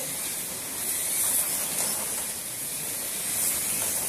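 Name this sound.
slot car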